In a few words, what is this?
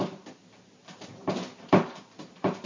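toddler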